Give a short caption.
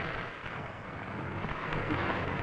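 Burning mallee scrub crackling steadily, with an engine running low underneath.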